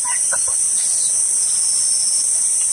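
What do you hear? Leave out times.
Steady high-pitched drone of a forest insect chorus.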